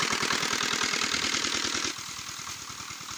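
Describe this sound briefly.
Small single-cylinder diesel engine driving a power sprayer pump for pesticide spraying, running steadily with a fast, even chugging beat.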